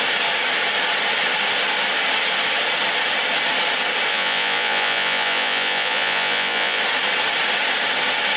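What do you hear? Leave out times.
Static hiss of an old analog television showing snow with no signal.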